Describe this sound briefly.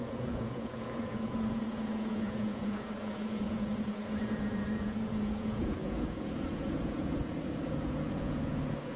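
Twin Mercury Verado 250 hp outboards running steadily at wide-open throttle, about 5,400 rpm, with wind and water rush.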